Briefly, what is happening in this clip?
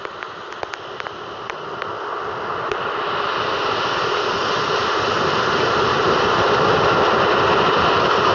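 Sea surf breaking and washing up a sandy beach, a steady rushing noise.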